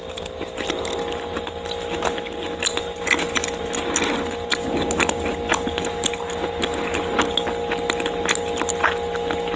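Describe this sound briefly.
Close-miked chewing of a soft, sticky daifuku mochi (sweet rice cake with a sweet paste filling), with many small wet mouth clicks and smacks over a faint steady hum.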